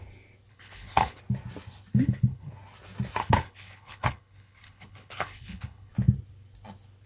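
Hands handling an album photobook: glossy pages turned and the book shifted on the table, giving an irregular scatter of soft knocks, taps and paper rustles.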